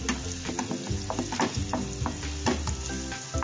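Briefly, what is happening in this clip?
Sliced onions sizzling in hot oil in a nonstick frying pan while being sautéed. A wooden spatula stirs them, scraping and tapping against the pan again and again.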